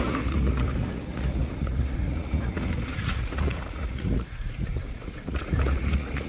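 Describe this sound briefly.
Wind buffeting an action camera's microphone over the rumble and rattle of a mountain bike descending a dirt trail at speed, with frequent knocks from the bike hitting bumps.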